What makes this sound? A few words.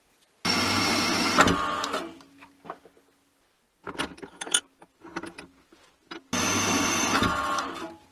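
machine vise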